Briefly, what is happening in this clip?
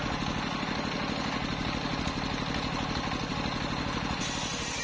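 Stationary diesel engine running steadily, driving a large circular saw blade through the belt.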